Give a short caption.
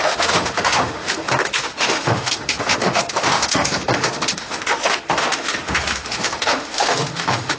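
Hailstones pelting the ground in a heavy hailstorm: a dense, continuous clatter of countless small impacts.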